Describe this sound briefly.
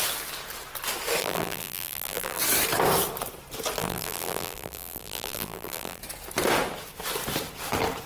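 Plastic backing strip being peeled off the butyl adhesive underside of Wakaflex lead-replacement flashing, crinkling and rustling in a series of pulls.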